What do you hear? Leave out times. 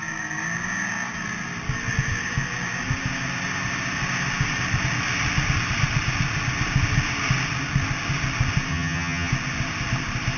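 Snowmobile engine running under way.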